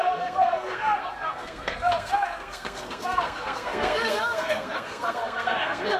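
Indistinct shouts and chatter from several voices, with no clear words.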